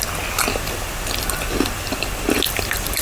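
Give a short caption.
Close-miked crunching and chewing of Oreo chocolate sandwich cookies.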